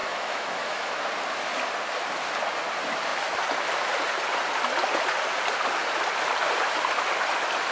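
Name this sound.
stream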